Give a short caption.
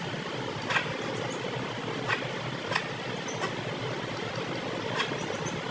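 A hen and chicks' beaks tapping on a hard stone floor as they peck up scattered grain.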